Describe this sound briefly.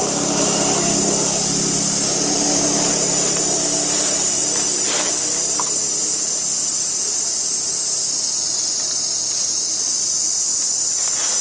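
Steady high-pitched buzzing of an insect chorus in the forest canopy.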